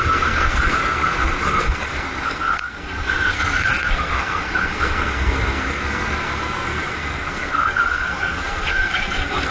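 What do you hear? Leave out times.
Go-kart engine running at speed through a lap, heard from on board the kart, its note swelling and falling back as it accelerates and lifts for corners, with a low rumble of wind and vibration underneath.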